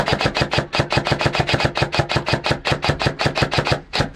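Airsoft electric rifle firing full-auto: a long, steady burst of rapid, evenly spaced shots, about eight a second, with a steady hum under them. The burst stops a little after four seconds in.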